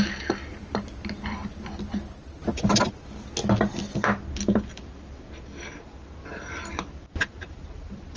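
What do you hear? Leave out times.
Irregular metallic clinks and wooden knocks as a steel rod, its stop collars and a miter gear are handled and fitted into plywood supports on a wooden workbench, over a faint steady hum.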